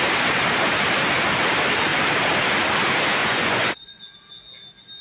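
Aluminium stovetop pressure cooker whistling: a loud, steady hiss of steam venting past the weight valve, which cuts off suddenly after about four seconds. This single whistle signals that the cooker has reached full pressure and the rice and dal are cooked.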